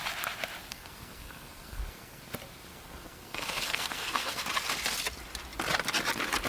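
Crinkling and rustling in three bursts, each a second or two long, with sharp crackles running through them.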